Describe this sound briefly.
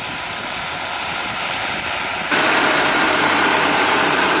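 Heavy tractor engine running steadily under load as it pulls a MeriPeat RT-600 TT peat-land leveller through peat, a steady hum over mechanical rumble.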